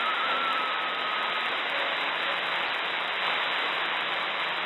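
Shortwave receiver static on 5850 kHz: a steady hiss of band noise through the radio's narrow audio passband. A faint whistle near the start dies away about one and a half seconds in.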